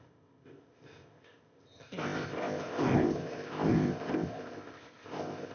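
Electric-motor sewing machine running, stitching fabric. It starts about one and a half seconds in, after quiet rustling of cloth, and speeds up and slows in several surges.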